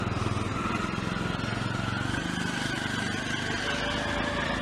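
Steady city street traffic noise, with a faint, held whine running through it.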